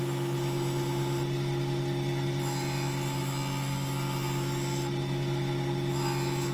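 Combination belt and disc sander running with a steady motor hum, a small glued-up hardwood pen blank held against the spinning disc. The sanding hiss swells and eases a few times as the wood is pressed on and let off.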